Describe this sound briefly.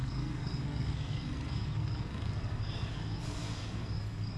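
Outdoor street ambience: a steady low rumble of distant traffic.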